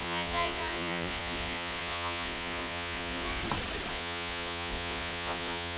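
Water pouring steadily from a metal spout and splashing into a stone basin.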